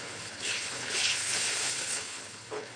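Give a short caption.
Chicken in gravy sizzling steadily in a stainless steel kadai on a gas stove while a steel spoon stirs and scrapes the pan, as the gravy is cooked down.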